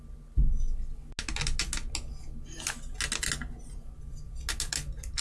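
Light, irregular clicks and taps of hard plastic statue parts being handled and fitted together, several a second, with a soft thump a little under half a second in.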